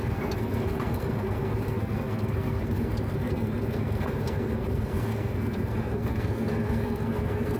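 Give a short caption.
Engine of a moving road vehicle heard from inside while riding, running as a steady drone whose pitch creeps slightly upward.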